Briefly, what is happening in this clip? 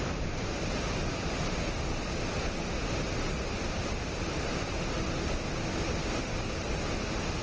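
Waterfall pouring over a rock ledge into a pool: a steady, loud rush of falling water with no let-up.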